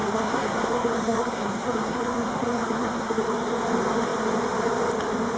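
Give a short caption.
A cloud of Elgon Buckfast honey bees flying in front of their hive entrance, a steady, unbroken buzz. The beekeeper hopes it is orientation flight and not swarming.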